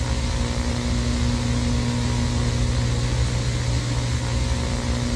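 A steady low droning hum under an even hiss, a dark ambient drone that holds constant without a break.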